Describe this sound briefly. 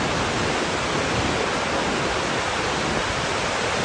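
Niagara Falls' falling water making a steady, unbroken rush at an even level throughout.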